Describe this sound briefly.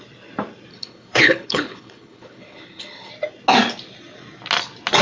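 Small hard plastic toy pieces and their packaging being handled: scattered clicks, rattles and rustles, with a few louder knocks.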